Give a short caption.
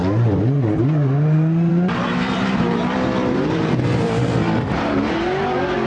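Drift cars at a racetrack, their engines revving up and down hard with tyres squealing as they slide, picked up by a shotgun microphone at the trackside. Several clips are cut together.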